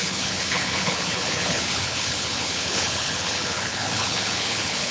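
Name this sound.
hiss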